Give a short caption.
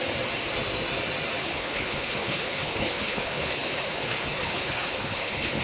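Steady rushing, hissing machine noise from the running Busellato Supereasy CNC router.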